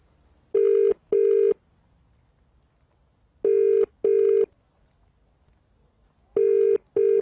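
British telephone ringback tone heard down the line: three double rings about three seconds apart, the last cut short with a click as the call is answered.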